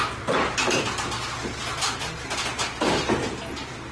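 Footsteps and clacks on a tiled floor: a few sharp, irregular knocks with a short echo, bunched at the start and again about three seconds in, over a steady low hum.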